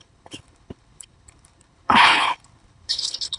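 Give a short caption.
A few separate clinks and knocks of metal kitchen utensils and containers.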